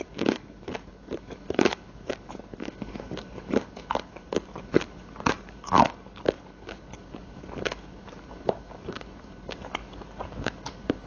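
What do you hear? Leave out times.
A person biting and chewing grilled beef large intestine (daechang): a string of sharp, crackly mouth clicks and crunches with short pauses between them.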